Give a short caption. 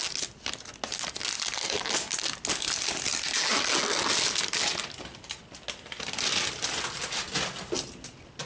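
Plastic packaging crinkling and tearing as a toy's plastic tube is unwrapped and opened by hand. It comes in irregular bursts of rustling.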